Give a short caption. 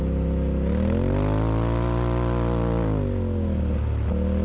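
UTV engine under repeated throttle.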